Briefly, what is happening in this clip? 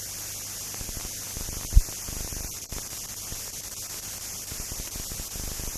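Hiss and a faint low hum of a silent film's blank soundtrack.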